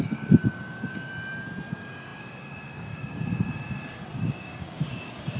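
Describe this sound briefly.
Electric motor and propeller of a ParkZone F4U-1A Corsair RC plane flying overhead: a high whine whose pitch slides slowly up and down as the plane passes. A gusty low rumble of wind on the microphone comes and goes over it.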